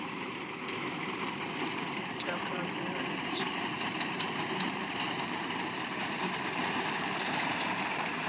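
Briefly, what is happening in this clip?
Tractor engine running steadily while its front-mounted reaper binder cuts standing wheat, the cutter bar and conveyor adding a busy clatter to the engine noise.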